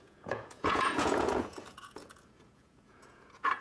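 Cast-iron Borg-Warner T10 four-speed transmission case being handled and tipped over on a bench: a rough scrape about a second in, then loose metal gears and parts clinking and ringing near the end.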